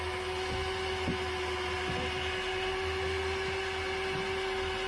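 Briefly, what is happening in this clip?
Shimano Forcemaster electric fishing reel's motor winding in a hooked fish from deep water: one steady whine that holds its pitch.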